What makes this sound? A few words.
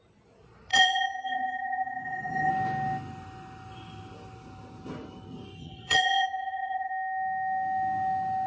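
bell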